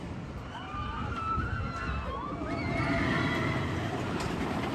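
RMC wooden roller coaster train rumbling along its track, with riders' high-pitched screams over it about a second to three seconds in.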